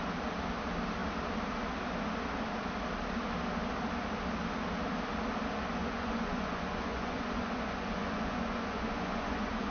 Unnamed Road, Malton, UK - corn dryer ...
corn dryer ... 30 year old machine ... SASS on tripod ...
20 August 2019, 13:50